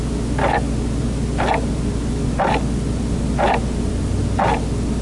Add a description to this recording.
Two clocks that are slightly out of sync placed side-by-side in my friend's apartment